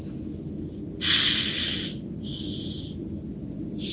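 Two short hisses of gas escaping as the screw cap of a plastic bottle of sparkling water is twisted open: one about a second in, then a shorter, higher one a second later.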